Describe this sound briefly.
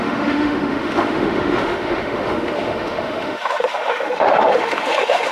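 Snowmelt water running and trickling in a steady wash.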